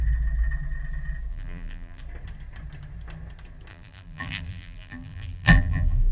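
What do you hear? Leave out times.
The low rumble of a field gun's blank shot fading away.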